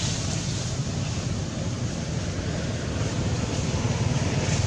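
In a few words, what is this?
background noise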